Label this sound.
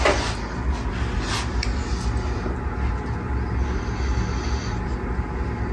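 handling noise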